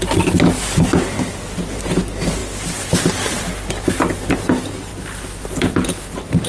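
Scattered light clicks and taps as a small drill motor and its wires are pressed and shifted into a Milwaukee M12 drill's plastic housing half during a test fit.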